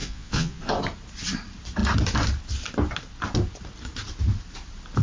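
Footsteps and camera-handling noise: a faint series of irregular soft knocks and low thumps while the camera is carried around a workbench, the loudest cluster a little past one and a half seconds in.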